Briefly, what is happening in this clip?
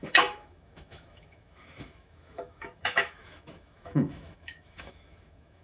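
Irregular metallic clinks and clanks of a wrench or ratchet on the crankshaft bolt of a bare small-block Chevy, as the crank is tried by hand and won't turn.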